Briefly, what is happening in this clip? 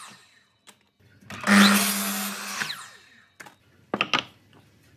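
Sliding compound miter saw making six short crosscuts through wood strips: each time the motor whines up and the blade cuts through, with clicks and knocks of the wood being handled between cuts.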